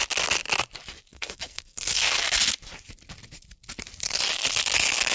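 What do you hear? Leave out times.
Velcro hook-and-loop circles peeled apart over and over close to the microphone.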